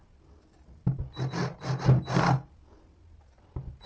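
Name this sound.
cordless drill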